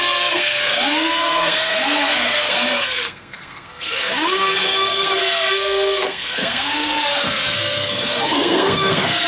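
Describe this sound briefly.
Electric servos of a metal RC Volvo EC160E model excavator whining as its boom, arm and bucket move. Each movement is a tone that rises, holds and falls away, and these overlap one after another.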